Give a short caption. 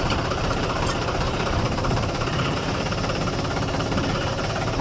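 John Deere diesel tractor engine idling steadily.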